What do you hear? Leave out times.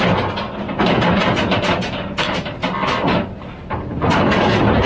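Metal stock trailer and pipe-gate loading chute clattering and banging as cattle move through them and are loaded, in several noisy bursts.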